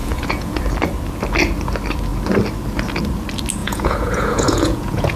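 Close-up mouth sounds of chewing a soft iced cinnamon roll: irregular wet clicks and smacks. About four seconds in comes a short sip from a mug.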